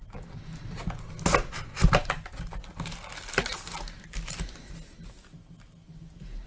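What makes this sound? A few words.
shrink-wrap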